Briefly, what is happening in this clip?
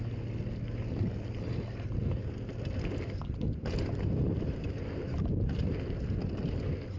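Mountain bike riding fast down a dirt singletrack: a steady rumble of tyres on dirt and rattling of the bike, with scattered sharp knocks over bumps.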